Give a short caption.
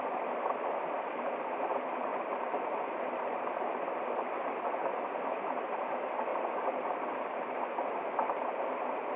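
A small woodland stream spilling over a low waterfall and rocks: a steady rush of splashing, burbling water.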